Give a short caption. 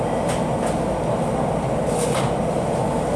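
Steady droning hum of commercial kitchen equipment, with a few light clicks and taps as beef cubes are threaded onto bamboo skewers over a metal tray.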